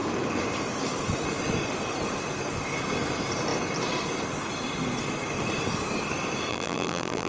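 Pot of rice and soya-leaf sweet corn gravy boiling on a gas burner: a steady bubbling hiss, the rice cooking in the boiling water.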